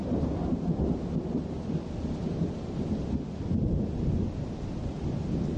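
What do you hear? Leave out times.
Thunderstorm on the seashore: storm wind and rain make a continuous low, rumbling rush that swells and dips.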